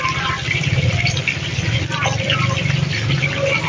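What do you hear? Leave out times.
Battered chicken feet deep-frying in a large wok of hot oil: a steady, busy bubbling sizzle.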